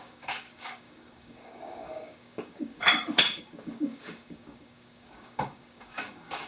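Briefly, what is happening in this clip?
Kitchen clatter of a spatula in a baking pan and ceramic plates being handled: scattered light knocks.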